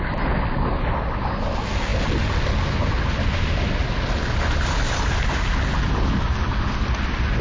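RPG-7 launch blast slowed down to slow-motion speed: a deep, steady rumbling roar with no separate bangs.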